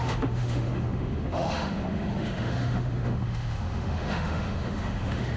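Boat's outboard motor idling with a low steady hum, under wind noise and choppy water splashing against the side of the boat.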